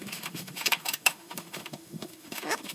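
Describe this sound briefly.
Small hand ratchet clicking in quick, uneven runs as a fastener is tightened.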